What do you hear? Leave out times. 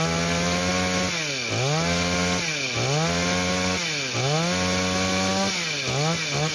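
Shindaiwa S20 brush cutter's small two-stroke engine, with a two-needle horizontal carburettor, running. Its throttle is blipped by hand at the carburettor, revving up and dropping back over a dozen times in quick succession.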